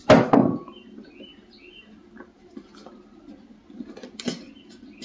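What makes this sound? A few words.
shotgun shells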